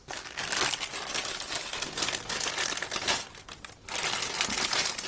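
Clear plastic packaging crinkling and rustling as hands rummage through a bag of parts. It comes in two stretches, with a short pause a little before four seconds in.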